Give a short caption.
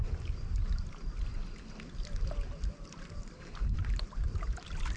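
Wind buffeting the microphone in irregular low rumbling gusts.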